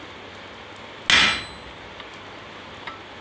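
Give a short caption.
Hand hammer striking a rod-handled top tool held on a glowing steel bar on the anvil.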